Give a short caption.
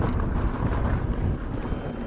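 Mountain bike descending a rough dirt trail: wind buffeting the camera microphone over a steady rumble of tyres and rattling bike parts, with scattered knocks from bumps.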